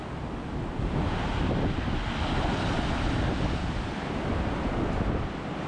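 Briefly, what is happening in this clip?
Ocean waves surging into a hole in the rock shelf and washing back out.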